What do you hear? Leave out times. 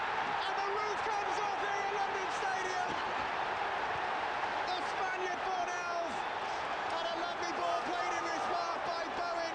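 Football stadium crowd cheering loudly and steadily: the home supporters celebrating a goal, many voices together.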